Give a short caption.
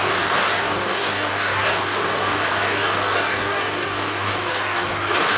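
Motorised sectional garage door opening.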